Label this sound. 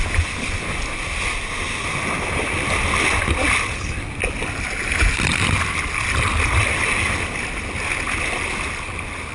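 kiteboarding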